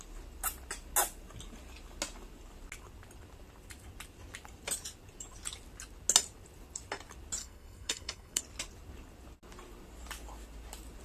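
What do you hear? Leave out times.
Close-miked eating sounds.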